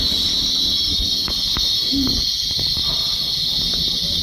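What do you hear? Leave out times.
Fat sizzling in a hot plough-disc pan (disco) over a fire: a steady high hiss.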